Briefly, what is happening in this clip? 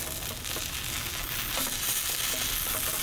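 Black bean veggie patties sizzling as they fry in a nonstick pan, a steady hiss, with a fork prodding at the edge of a patty and a few faint clicks against the pan.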